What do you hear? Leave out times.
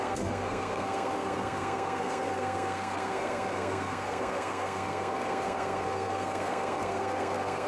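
Skid steer loader working with its diesel engine running, its reverse alarm beeping in short runs.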